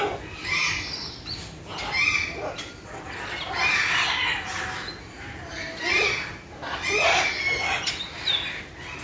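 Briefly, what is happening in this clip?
Parrots squawking.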